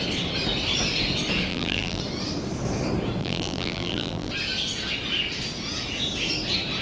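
Many small birds chirping and chattering together in a continuous busy twitter, over a low steady background hum.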